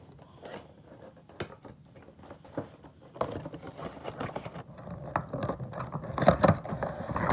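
Cardboard Funko Pop box handled and opened by hand: a few scattered taps and rubs, then, about three seconds in, louder sliding, scraping and crinkling of cardboard and the clear plastic insert as it is pulled out, loudest about six seconds in.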